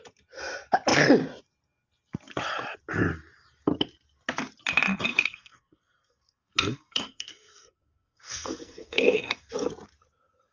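Wet sea urchins and sea-snail shells being handled in a tub of water and on a hard floor: irregular clinks, scrapes and wet squishes in short bursts with brief silences between.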